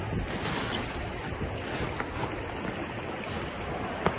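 Shallow river running over rocks: a steady rushing of water, with a single sharp click near the end.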